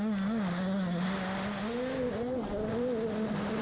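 Dirt bike engine held at high revs, its pitch wavering up and down as the throttle is worked over the terrain. Wind noise and the rush of riding are heard at the rider's helmet.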